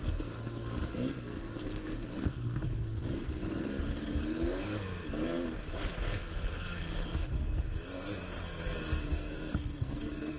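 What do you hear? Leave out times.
Dirt bike engine heard from on board while riding, revving up and falling back again and again as the throttle is opened and closed.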